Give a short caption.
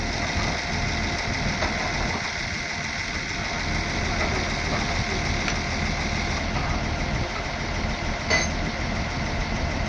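Steady drone of an engine running without change, with a steady high whine over a low hum.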